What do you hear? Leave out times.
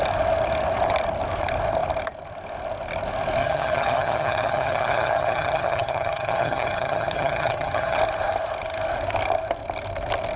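A mountain bike rolling fast on a gravel track: wind rushing over the bike-mounted camera's microphone, knobby tyres crunching and rattling over stones, and a steady hum.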